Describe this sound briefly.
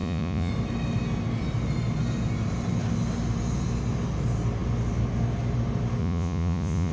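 Refrigerated display case running.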